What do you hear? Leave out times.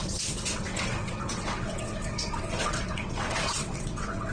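Water splashing and dripping as a small monkey bathes.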